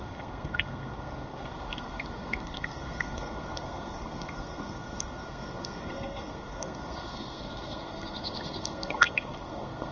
Court-St.-Étienne, Belgique - The river Thyle
The river Thyle, a small quiet place into the forest.
Court-St.-Étienne, Belgium, 17 February 2016, 10:00